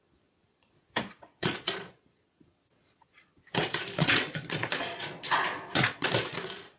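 Plastic forks falling out of a venetian blind and clattering against the blind's slats: two short clacks, then a rapid run of rattling clatter lasting about three seconds.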